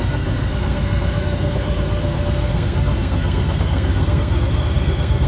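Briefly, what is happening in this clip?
Zanussi ZWF16070W1 washing machine turning its drum: a steady motor whine that wavers in pitch.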